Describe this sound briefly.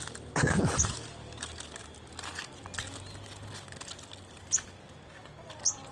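Wooden slatted bird cage being moved and handled.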